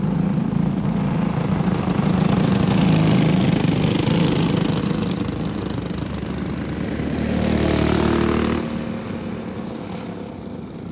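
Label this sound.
go-kart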